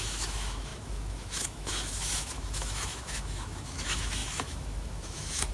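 Pages of a handmade-paper sketchbook turned by hand: faint papery rustles and soft flicks, several times over.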